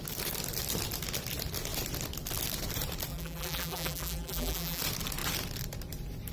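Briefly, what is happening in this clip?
Clear plastic wrapping and small plastic bags of diamond painting drills crinkling as they are handled and unwrapped, in irregular bursts with a few short pauses.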